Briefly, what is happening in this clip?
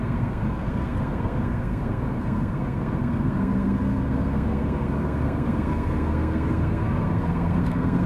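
Opel Astra Coupe driving at road speed, a steady mix of engine and tyre noise.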